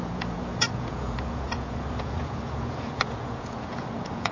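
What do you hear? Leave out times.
Low steady rumble of a vehicle engine, with a few sharp ticks at irregular intervals.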